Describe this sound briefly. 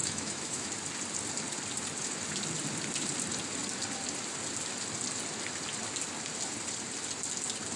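Rain from a thunderstorm falling steadily, with many individual drops ticking sharply close by.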